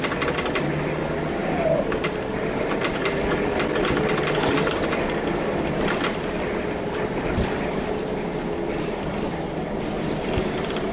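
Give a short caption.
Scania K230UB city bus's diesel engine and ZF Ecomat 6HP502C automatic gearbox under way, heard from the driver's cab. The engine note wavers and shifts pitch as the gearbox changes and kicks down, with scattered rattles and clicks from the cab.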